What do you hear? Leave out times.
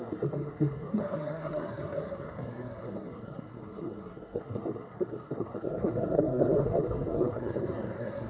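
Scuba diver breathing through a regulator underwater.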